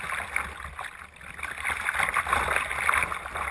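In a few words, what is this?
water splashing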